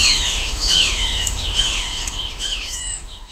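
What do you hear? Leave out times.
Birdsong.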